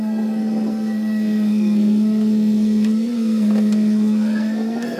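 L&T Komatsu crawler excavator's diesel engine running with a steady, loud drone, with a few clatters of soil dropping into a tipper truck's bed in the first second or so. Near the end a faint hydraulic whine rises and falls as the machine swings.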